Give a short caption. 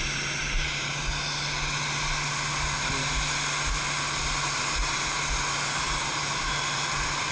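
Airbus A319 jet whine during pushback: a steady hiss with several high steady tones.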